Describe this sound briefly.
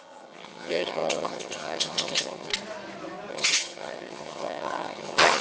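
Semi-automatic pistol fired in a fast string of about twenty shots, several in quick pairs.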